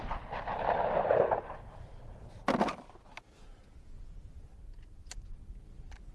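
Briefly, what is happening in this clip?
A single gunshot from a Smith & Wesson Model 60 2-inch snub-nose revolver firing Federal Punch .38 Special +P hollow-point ammunition.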